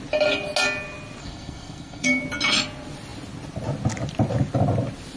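A few light metallic clinks and knocks, each ringing briefly, then softer knocking and rustling about two-thirds of the way through.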